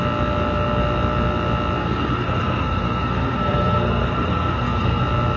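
1960s–70s GE Thinline window air conditioner running, its compressor humming steadily, heard close against the side of the cabinet. The owner says the unit is working perfectly.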